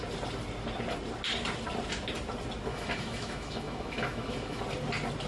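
Hands rubbing seasoning into raw salmon fillets in a glass dish: soft handling noise with faint scattered ticks, and one sharp tap about one and a half seconds in.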